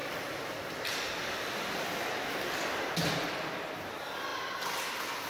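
Basketball game noise in a gymnasium: a steady din of the court and the crowd, with one sharp, loud thud a little over three seconds in that rings briefly in the hall.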